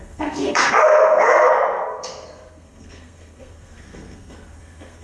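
A dog barks a few times in quick succession about half a second in, with a ringing echo that dies away within a couple of seconds.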